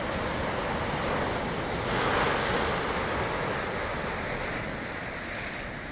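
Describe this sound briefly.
Heavy ocean surf breaking over shoreline rocks: a continuous rushing wash of foaming water.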